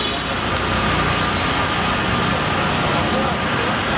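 Steady street traffic noise mixed with indistinct voices.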